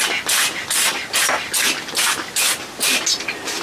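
A trigger spray bottle misting rubbing alcohol onto a full-face gas mask: a quick series of short hissing sprays, about two to three a second.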